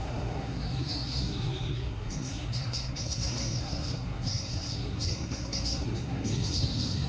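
Intermittent high-pitched chirping from small animals, coming in short clusters, over a steady low hum.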